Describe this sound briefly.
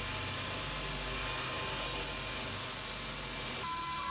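A motor-driven wire brush wheel spinning on a threaded spindle and brushing the metal housing of an old electric drill, a steady machine noise.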